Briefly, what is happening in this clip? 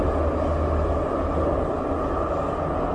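Inside a metro train carriage pulling out of a station: the traction motors whine, rising steadily in pitch as the train accelerates.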